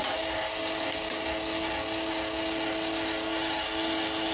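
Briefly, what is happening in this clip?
Small yellow plastic gear motor running steadily with a low hum, swinging the louvre flap of a cardboard mini air conditioner.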